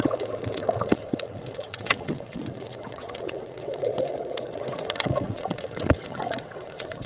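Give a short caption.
Sea water heard underwater through the camera: muffled gurgling and sloshing that swells and fades, with scattered sharp clicks throughout.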